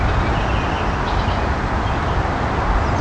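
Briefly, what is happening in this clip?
Steady rush of a flowing river, with small birds chirping now and then above it.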